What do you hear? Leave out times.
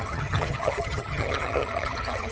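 Water lapping and splashing as a paddle strokes through a river from a small paddled craft, over an irregular low rumble.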